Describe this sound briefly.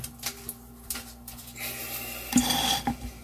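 Irregular light clicks and taps of a red plastic food container and its lid being handled over a plate.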